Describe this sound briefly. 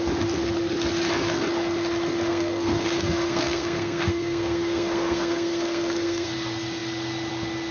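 Vacuum cleaner running through a cyclone pre-filter with a steady hum as its pipe nozzle sucks grit and dust off wooden floorboards, small debris crackling and ticking up the pipe.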